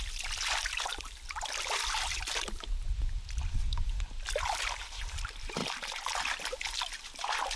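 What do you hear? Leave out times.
Lake water splashing and sloshing as a wooden slab is scrubbed with a wad of leaves in the shallows.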